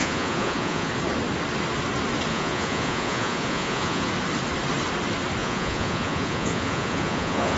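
Steady rainfall ambience: an even hiss of rain, with a couple of sharp ticks half a second in and near the end.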